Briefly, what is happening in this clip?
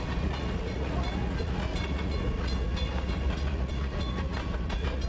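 A manifest freight train's cars, mostly covered hoppers, rolling past close by: a steady rumble of steel wheels on rail with a rapid clatter of clicks as the wheels cross the rail joints.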